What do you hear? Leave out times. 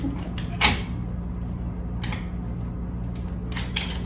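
Metal frame of a folding transport wheelchair clicking and knocking several times as it is handled.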